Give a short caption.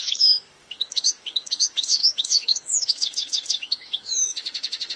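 European goldfinch singing.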